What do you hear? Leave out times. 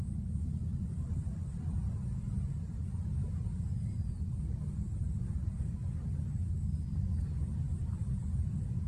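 A boat's engine running with a steady low rumble.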